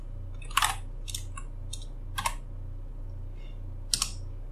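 Computer keyboard being typed on: about seven separate keystrokes, unevenly spaced, the last a little after four seconds in, over a faint steady low hum.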